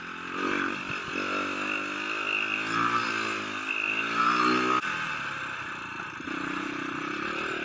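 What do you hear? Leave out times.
Dirt bike engine running under load on a trail, its pitch climbing and dropping again and again as the throttle is worked, with a few sharp knocks from the bike over the ground.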